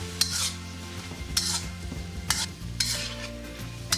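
Metal spatula scraping and striking a wok as shrimp and pickled cucumbers are stir-fried, with five sharp scrapes over the steady sizzle of the hot pan.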